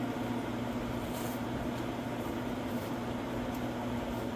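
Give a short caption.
Steady machine hum at a constant pitch, with a couple of faint clicks from parts being handled.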